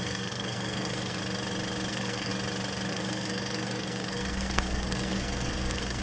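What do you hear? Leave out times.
Old film projector running with a steady hum and scattered crackling clicks.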